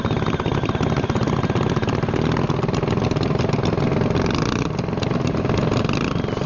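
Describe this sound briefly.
Small mini bike engines running steadily while riding, their note shifting now and then.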